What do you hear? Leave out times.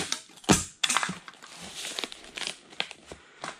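Clear packing tape run off a handheld tape-gun dispenser onto a cardboard box and torn off, with the cardboard and tape crinkling as the box is handled. A few sharp rips come early.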